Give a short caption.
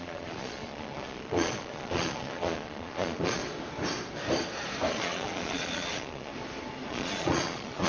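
Freight container wagons rolling past at low speed as the train accelerates away, their wheels clattering in a quickening run of clicks and knocks over the rail joints on top of a steady rolling rumble.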